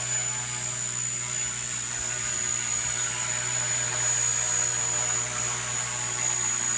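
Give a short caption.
Radio-controlled model helicopter hovering.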